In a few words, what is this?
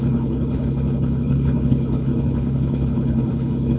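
car engine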